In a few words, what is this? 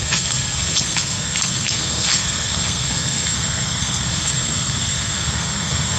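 ambient rumble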